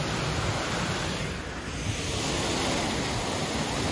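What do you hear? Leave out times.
Rushing, splashing water of a river rapids ride channel.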